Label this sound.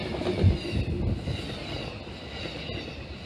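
passenger train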